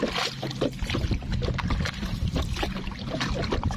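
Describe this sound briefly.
Small boat's motor running steadily with a low hum, under irregular knocks and crackling throughout.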